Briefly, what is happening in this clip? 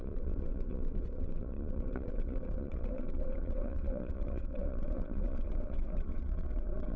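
Wind buffeting the microphone of a camera on a bicycle on a fast downhill run, heard as a steady, loud low rumble.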